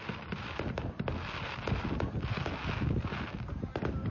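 Aerial firework shells bursting in a string of sharp bangs and crackles, two or three a second.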